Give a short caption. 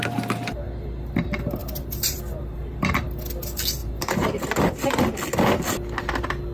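A kitchen knife cutting a raw potato in hand, with pieces dropping into a plastic chopper bowl: a scatter of short clicks and knocks. For the first moment, a spatula stirring pancake batter in a stainless steel bowl.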